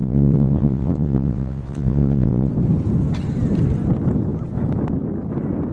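Wind buffeting the camcorder's microphone: a continuous low rumble.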